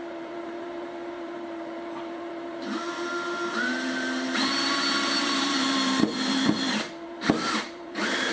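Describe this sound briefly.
Power drill driving a screw through the inverter's mounting bracket into a wooden board.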